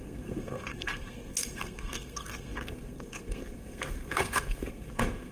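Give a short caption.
Close-miked eating of gravy-and-cheese-covered fries.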